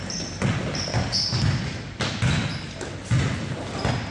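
Basketball being dribbled on a court, a bounce roughly every two-thirds of a second, with a few short, high sneaker squeaks.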